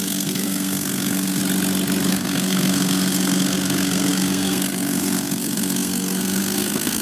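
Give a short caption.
Vintage WWII warplanes' piston engines running at ground idle, a steady loud drone.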